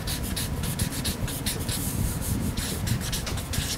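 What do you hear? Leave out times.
Felt-tip marker writing on flip chart paper: faint, quick scratchy strokes of the tip across the paper as letters are drawn.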